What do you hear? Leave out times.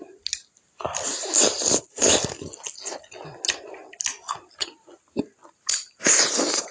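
A person chewing and biting food close to the microphone: irregular crunches, bites and mouth clicks, with a few longer, louder bursts along the way.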